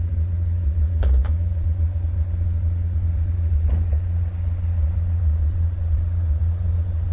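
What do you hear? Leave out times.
2005 Ford Mustang GT's 4.6-litre V8 idling steadily, a deep, even rumble.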